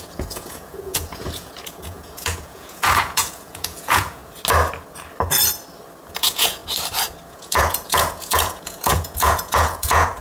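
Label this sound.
knife chopping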